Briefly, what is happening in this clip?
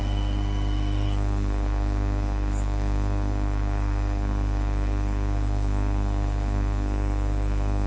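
Steady low electrical mains hum with a buzz of overtones, picked up by the recording.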